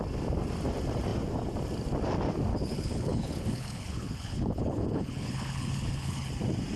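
Motorcycle engines running at low speed in light road traffic, with wind buffeting the microphone; a steady low engine hum sets in about five and a half seconds in.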